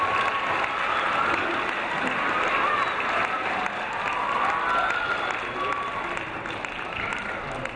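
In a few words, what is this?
applause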